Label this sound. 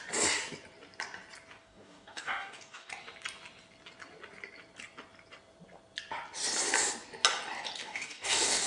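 noodle slurping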